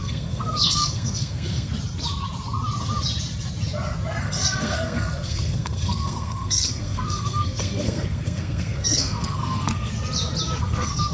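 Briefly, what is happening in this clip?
Eurasian tree sparrows chirping.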